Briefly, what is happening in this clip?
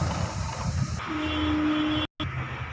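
Mahindra Blazo 31 heavy truck's diesel engine idling while the truck stands, heard across several short clips with abrupt cuts between them.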